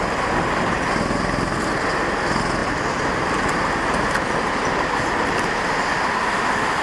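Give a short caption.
Go-kart's small engine running hard, heard from on board, its pitch rising and falling repeatedly as the throttle comes on and off around the laps.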